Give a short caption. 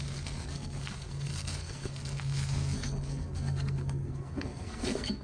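Plastic wrapping crinkling and tearing as metal hitch stabilizer brackets are unwrapped by hand, with scattered light clicks and knocks of the metal parts.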